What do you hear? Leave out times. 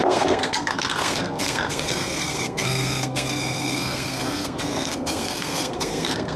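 Aerosol spray paint cans hissing in repeated bursts with short gaps between them, mixed with metallic clinks and clatter of the cans being handled.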